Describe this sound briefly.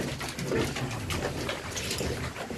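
Animal calls in the close echo of a small cave.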